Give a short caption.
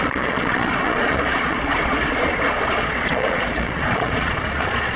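Steady rush of a fast-flowing river.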